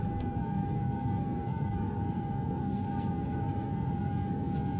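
Steady engine rumble with a constant high whine riding over it.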